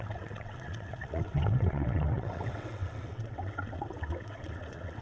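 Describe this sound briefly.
Underwater.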